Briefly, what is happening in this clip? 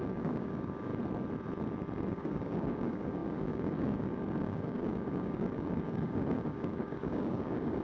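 Kawasaki Ninja motorcycle engine held at high revs at full throttle during a top-speed run, a steady drone mixed with the rush of wind at highway speed.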